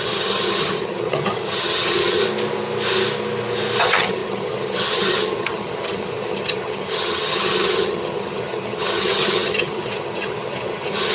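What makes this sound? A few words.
machine rig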